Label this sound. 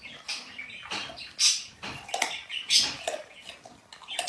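budgie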